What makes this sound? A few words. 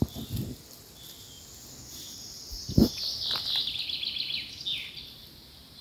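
birds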